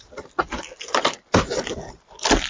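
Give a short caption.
A cardboard shipping box being opened by hand: packing tape tearing and cardboard crunching in short, irregular bursts.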